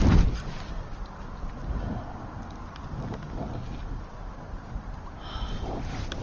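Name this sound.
van door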